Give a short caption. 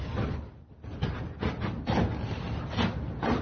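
Hands pressing and rubbing foam board along a glued kayak rim, making a run of short, irregular scuffs and creaks.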